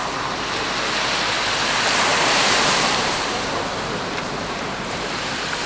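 Small waves washing onto a sandy beach, mixed with wind, swelling to their loudest about two to three seconds in.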